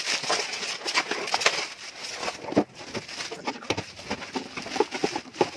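Plastic packaging crinkling and rustling, with irregular light knocks and clicks, as a glass blender jug and a plastic-bagged motor base are handled and lifted out of a cardboard box.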